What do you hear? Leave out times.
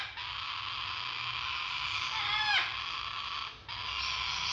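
Baby parrots begging while being fed from a syringe.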